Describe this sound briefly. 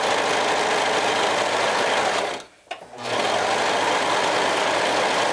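Brother 1034D serger (overlocker) running at a steady speed, stitching a seam through fabric.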